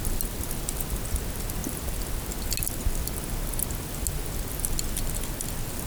Soundscapes > Nature
Field recording of a dying campfire's embers with wind, plane, and vehicle noises in the background.